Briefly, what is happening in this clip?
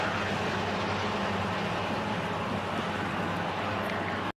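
BNSF train rolling past, a steady rumble with a low drone, slowly fading as it draws away.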